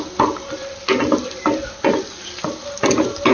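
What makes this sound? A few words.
stir-frying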